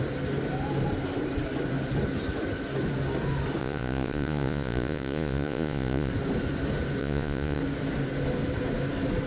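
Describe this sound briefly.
Electric go-kart motor whining steadily over a constant rushing noise while the kart races.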